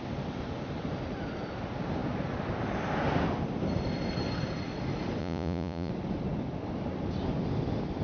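Steady road and tyre noise from a car driving at low speed, with a brief swell of hiss about three seconds in.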